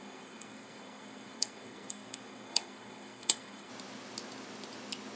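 Fingernail picking at the edge of the protective plastic film on a metal plaque. It makes faint, scattered clicks, about seven at irregular gaps, the loudest a little past the middle.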